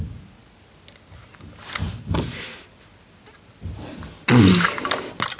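Hands handling a diecast toy car and its plastic packaging: scattered soft rubs and small clicks, with a louder rustle about three-quarters of the way through.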